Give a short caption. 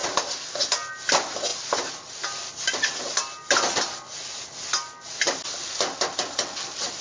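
Fried rice sizzling in an iron wok while a metal ladle stirs and scrapes it, knocking against the pan many times, with short metallic rings from the wok.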